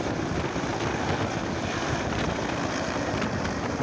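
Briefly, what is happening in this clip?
Mil Mi-17 helicopter flying low overhead: steady noise from its rotors and twin turboshaft engines.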